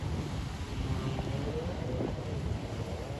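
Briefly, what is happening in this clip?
Jet ski engine out on the sea, its pitch rising and falling repeatedly as the rider throttles and turns, under heavy wind buffeting on the microphone.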